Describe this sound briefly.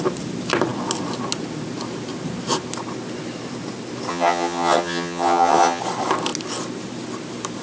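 Size 11 knitting needles clicking against each other and tapping on a desk as stitches are worked, with soft scraping of needle and yarn. The clicks come irregularly in small clusters.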